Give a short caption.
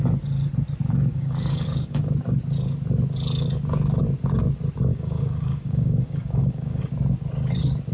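Domestic cat purring steadily and softly, close by.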